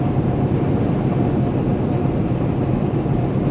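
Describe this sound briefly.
Steady drone inside the cab of a 2016 Kenworth T680 semi truck cruising on the highway: its PACCAR MX-13 diesel engine humming evenly under road and wind noise.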